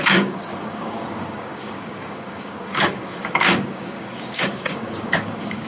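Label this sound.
transmission shifter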